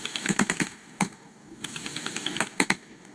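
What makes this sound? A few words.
airsoft gun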